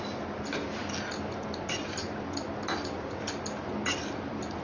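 Metal fork stirring fried sweet corn kernels on a ceramic plate: irregular light clicks and scrapes of the fork on the plate, with sharper clinks under a second in and about three seconds in.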